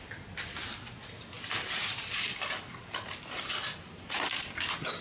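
Paper takeout bag and food wrappers rustling and crinkling as they are handled, in several short bursts.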